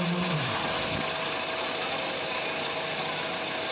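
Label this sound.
concrete paver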